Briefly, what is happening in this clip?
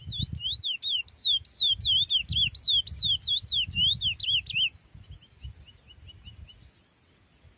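Curió (chestnut-bellied seed finch) singing a fast series of slurred, whistled notes in two long bouts.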